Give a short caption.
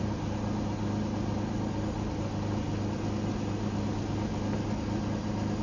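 A short alarm beep at key-on.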